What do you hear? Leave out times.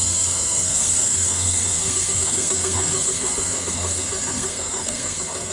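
LNER A4 Pacific steam locomotive 4464 Bittern pulling out of the station, its escaping steam making a loud, steady high hiss over a low rumble.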